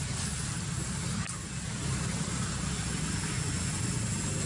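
Steady low rumble, like a distant engine or traffic, with a single sharp click about one and a half seconds in.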